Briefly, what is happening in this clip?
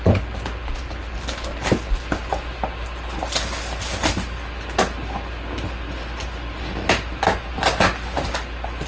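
Shrink-wrap being slit and peeled off a cardboard Panini Prizm trading-card mega box and the box flaps opened: scattered crinkles, scrapes and sharp clicks.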